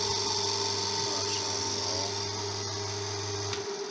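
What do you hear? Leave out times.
Room air cooler's electric fan motor switched on for a test run after reassembly of its bush, running with a steady low mains hum and a higher whir.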